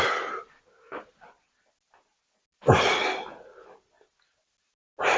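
A man breathing out hard three times, about two and a half seconds apart, each exhalation short and forceful with the effort of pulling a resistance band in a seated row.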